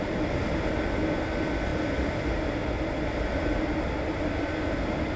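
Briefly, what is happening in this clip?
Steady aircraft engine drone heard inside a cockpit, holding one low tone.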